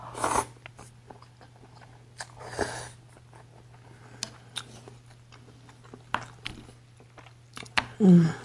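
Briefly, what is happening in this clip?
Close-miked eating of ramen noodles with broccoli: chewing, biting and slurping in short, irregular bursts, with a few louder gulps.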